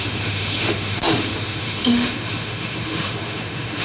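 Squid in a thick salted-egg sauce sizzling in a wok as it is stir-fried, a metal spatula scraping and turning through it. A sharp clack of the spatula on the pan comes about a second in, and a lighter knock follows about a second later.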